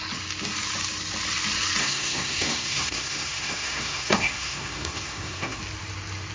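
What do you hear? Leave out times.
Food frying in a hot pan: first a quick series of sharp clinks of a utensil against the pan.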